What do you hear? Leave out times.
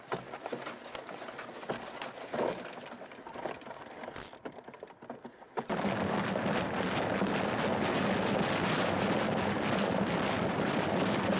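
Steel iceboat runner sliding over ice.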